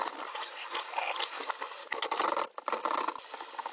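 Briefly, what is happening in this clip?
A paper towel rubbing and wiping across a greasy stainless steel griddle plate.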